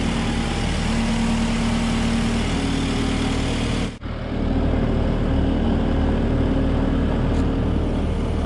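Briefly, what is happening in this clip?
Skid steer engine idling steadily.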